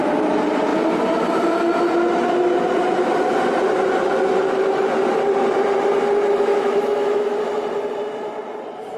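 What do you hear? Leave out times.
Class 81 metro train built by Metrowagonmash pulling out of an underground station.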